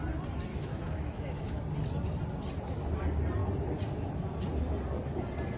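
Low rumble of a subway train in the station, under the indistinct voices of people on the platform.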